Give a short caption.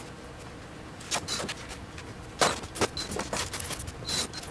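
Sheet-metal enclosure panels being handled and fitted: scattered knocks, light clanks and rustles.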